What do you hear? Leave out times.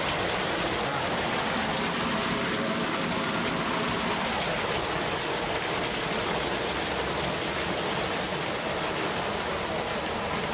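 Heavy rain mixed with small hail pouring down onto a wet street, a steady hiss.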